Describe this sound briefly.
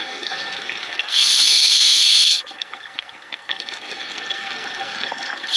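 A scuba diver breathing through a regulator underwater.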